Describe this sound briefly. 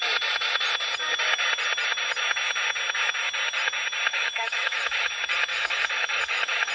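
Spirit box scanning through radio stations: a steady radio hiss chopped into rapid, even clicks as it jumps from channel to channel.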